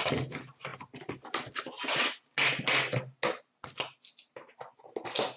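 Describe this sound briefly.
Hands unwrapping a trading-card box: plastic shrink-wrap crinkling, and the cardboard box and metal tin being handled, in irregular bursts of rustling and knocks with two short pauses.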